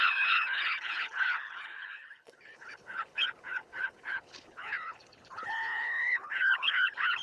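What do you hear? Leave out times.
A flock of geese honking, many short calls overlapping into a continuous chorus.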